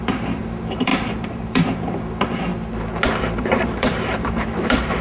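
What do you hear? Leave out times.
Allen wrench turning a bolt into a telescope base panel.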